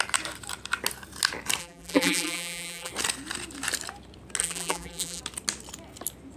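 Wrapper from a Kinder egg crinkling and crackling as a hand handles it close to the microphone, a dense run of sharp crackles with a louder rustle about two seconds in.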